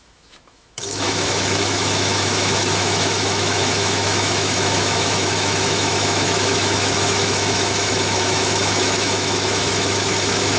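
Chinese mini lathe, converted to belt drive with an external motor and pulley belt, switching on about a second in and running steadily with the spindle at about 560 rpm: a steady low motor hum under a dense whirr of belt and pulleys.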